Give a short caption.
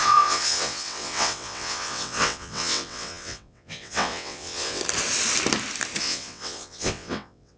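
Diamond painting canvases and their clear plastic film crinkling and rustling as they are handled and smoothed flat by hand. The crinkles come in irregular bursts with short pauses between them.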